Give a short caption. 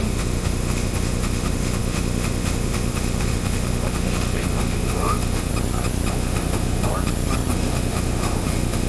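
Clockwork motor of a small wind-up toy ticking at a rapid, even rate.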